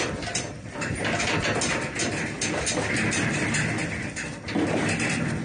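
A steel livestock gate clanking and knocking as it is held open, while a Gelbvieh bull walks through with scattered steps and shuffling, and a sharp knock about four and a half seconds in.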